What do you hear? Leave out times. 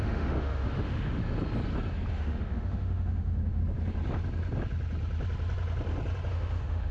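Can-Am off-road vehicle's engine running steadily under way, with a few light knocks along the way.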